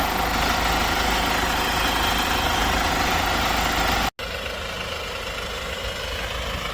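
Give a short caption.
Hyundai Starex ambulance engine idling steadily.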